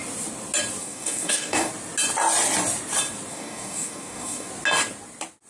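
A spatula scraping and knocking against a metal pot as besan (gram flour) is stir-roasted in ghee, with a faint frying hiss under it. There are several separate scrapes, the loudest about five seconds in, and the sound drops out briefly just before the end.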